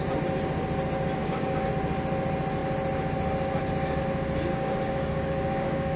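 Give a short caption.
Mercedes-Benz O405 city bus heard from inside the passenger cabin, its diesel engine running at an unchanging pace: a steady low drone with two steady whining tones above it.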